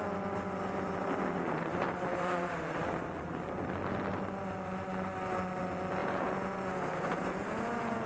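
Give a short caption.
Electric motors and propellers of a small radio-controlled camera drone whining steadily in flight, the pitch wavering and shifting a little as it manoeuvres.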